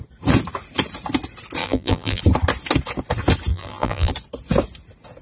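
Irregular rustling and crinkling of unboxing packaging being handled as an 8x10 photo is worked loose.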